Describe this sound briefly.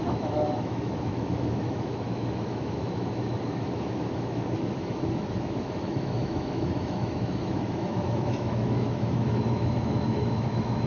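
Steady machinery drone with a constant hum, typical of a ship's engine-room workshop.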